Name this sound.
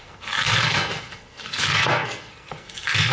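knife cutting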